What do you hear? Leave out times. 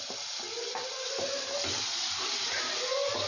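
Tomato purée sizzling as it hits hot oil and spices in a kadhai, stirred with a wooden spoon.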